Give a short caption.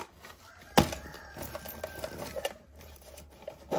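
A zippered handbag being handled and rummaged through. Rustling and scraping, with many sharp clicks and knocks from items and the bag's fittings.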